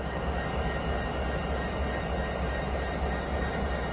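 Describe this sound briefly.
BNSF diesel locomotive engines running steadily.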